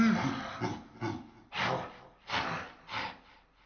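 A man's voice making non-speech noises into the microphone: a short pitched groan at the start, then four short breathy hisses about two-thirds of a second apart.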